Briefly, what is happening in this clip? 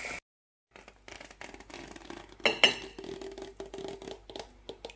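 Metal spoon scraping and clinking against a pan of thick risotto, with scattered sharp knocks over a steady high hum.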